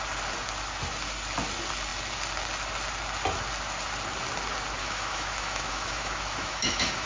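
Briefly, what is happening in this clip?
Diced chicken sizzling steadily as it fries in a little oil in a nonstick wok. A wooden spatula knocks against the pan now and then.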